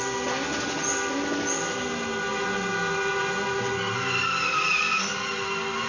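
Several car horns held down together, a steady chord of tones over the cars' engines. A higher wavering tone rises and falls about three and a half to four and a half seconds in.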